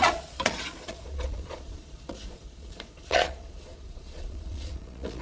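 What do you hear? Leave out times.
Metal spoon stirring shredded chicken breast in a metal pot as it sautés, with a light sizzle and several sharp clanks of the spoon against the pot.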